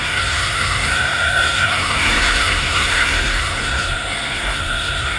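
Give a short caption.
A 1974 Cushman Trackster tracked all-terrain vehicle's engine and drive running steadily as it travels over rough ground.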